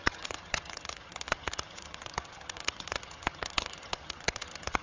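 Irregular crackling static, several sharp clicks a second, over a steady electrical mains hum.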